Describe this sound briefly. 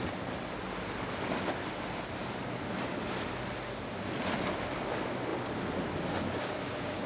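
Fishing boats running fast through an inlet: a steady engine drone over the wash of surf and wind on the microphone.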